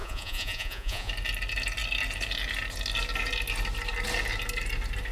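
Gear oil dripping and trickling thinly from the rear differential drain hole into a plastic measuring jug, over a steady background hiss. The flow is feeble because a stopper inside the drain hole is still holding the oil back.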